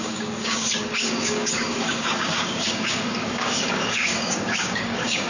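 Baby long-tailed macaque screaming in distress while an adult pins it down: a run of shrill, very high-pitched screams, several held about a second and dropping off at the end, broken by shorter ones.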